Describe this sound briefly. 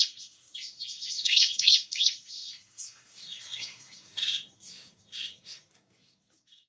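Bar-winged prinia (ciblek) singing.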